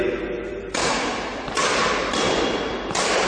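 Badminton rackets hitting a shuttlecock back and forth in a fast flat drive exchange: five sharp hits, the first about a second in, then every half to three-quarters of a second, each echoing in a large sports hall.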